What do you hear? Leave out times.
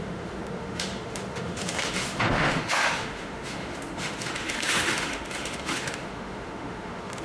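Kitchen food-handling sounds.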